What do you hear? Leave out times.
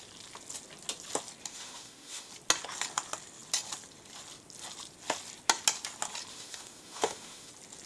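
A spoon stirring a wet mixture of ground cod, onion and grated carrot in a stainless steel bowl, working in freshly added breadcrumbs: a soft, moist scraping with irregular clinks of the spoon against the metal bowl.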